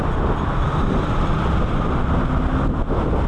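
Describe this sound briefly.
Car driven at speed on a race track, heard from a camera mounted on the outside of its body: steady wind rush buffeting the microphone over engine and tyre noise.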